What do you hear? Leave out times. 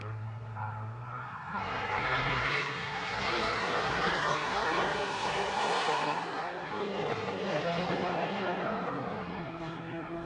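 Two Camaro drag cars run their engines in low, uneven rumbles at the starting line.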